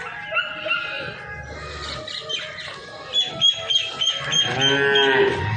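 A cow mooing twice near the end: two long, drawn-out calls, each rising and then falling in pitch.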